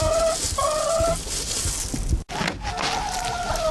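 Domestic hens making long, drawn-out calls on steady notes, three times. A single sharp knock a little past halfway.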